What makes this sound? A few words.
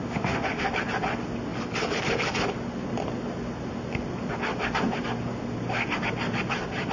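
file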